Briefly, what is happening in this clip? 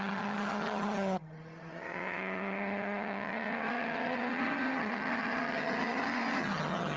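Rally cars at full throttle one after another in short clips. Their engines climb steadily in pitch and drop back sharply at each upshift. The sound cuts abruptly from one car to the next several times.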